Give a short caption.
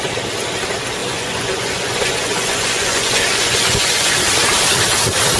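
Riding noise from cameras mounted on a Coker Monster Cruiser bicycle: a steady mechanical whir and rattle from the chain and big 36-inch tyres rolling over paving, with a few knocks.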